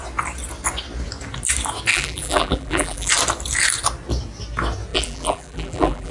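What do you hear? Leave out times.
Close-miked eating: repeated crunchy bites and chewing of raw vegetables.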